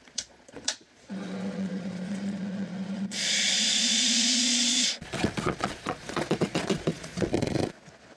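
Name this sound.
blender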